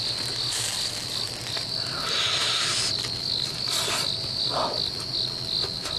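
Crickets chirping in a steady, pulsing high trill, with a few short crunching noises as grilled gizzard shad is bitten and chewed, bones and all.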